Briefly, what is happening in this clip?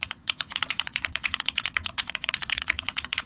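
Fast, continuous typing on a custom F1-8X mechanical keyboard with lubed Hyperglide MX Black linear switches, mounted plateless in a foam-dampened case.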